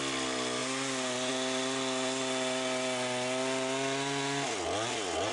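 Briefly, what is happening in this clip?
Petrol chainsaw crosscutting a birch log into firewood lengths: the engine runs at steady high revs while the chain cuts through the wood. A few times the pitch drops and swoops back up as a cut finishes and the throttle is eased before the next cut.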